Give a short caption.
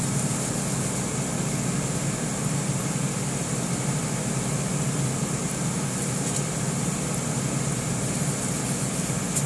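Steady low mechanical hum that stays the same throughout, with no distinct sounds over it.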